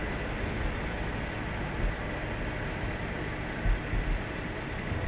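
A steady engine-like hum and hiss, as of an engine running, with a faint high whine over it.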